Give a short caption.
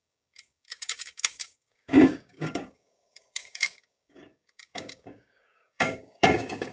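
Pressed-steel toy truck parts being handled and taken apart: scattered small metal clinks and knocks.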